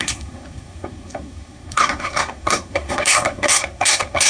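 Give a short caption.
Ratchet spanner clicking in fast runs while tightening a fastener. A few scattered clicks come first.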